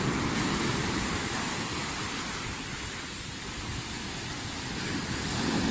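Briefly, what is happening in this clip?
Rough post-storm sea surf breaking and washing foam up a sand beach.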